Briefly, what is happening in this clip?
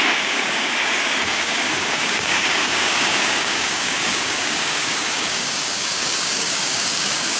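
Swollen stream in flood rushing over a submerged footbridge: a steady rush of fast-moving water.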